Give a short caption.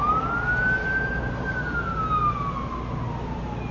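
Ambulance siren wailing.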